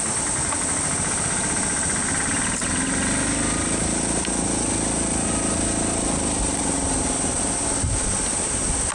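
Steady high-pitched chirring of insects, with a low vehicle engine hum that swells and fades in the middle and a few faint clicks.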